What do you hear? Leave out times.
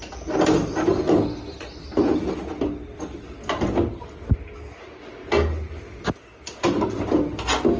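Front cover panel of a Fronus solar inverter being fitted back on and screwed down: irregular knocks, clicks and scrapes as it is lined up.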